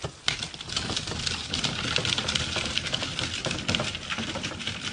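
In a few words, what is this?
garbage can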